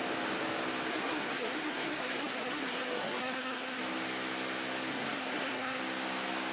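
Steady machine hum with an even rushing hiss, unchanging throughout.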